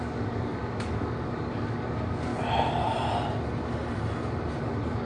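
A man's forceful breath of effort, a snort-like exhale about two and a half seconds in, as he strains to curl a heavy bar, over a steady low background hum. A short click comes about half a second in.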